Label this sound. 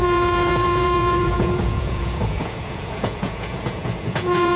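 train horn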